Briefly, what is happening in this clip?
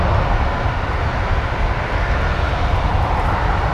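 Jet airliners' turbofan engines running at taxi power: a steady rumble with a faint whine.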